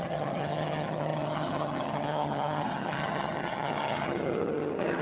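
Formula 1 race powerboats' V6 two-stroke outboard engines running at high speed as the boats pass. The engine note drops in pitch about four seconds in, then the sound changes suddenly near the end.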